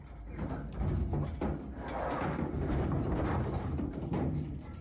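Metal gate of a livestock trailer being opened: a run of rattling clanks and bangs, loudest past the middle.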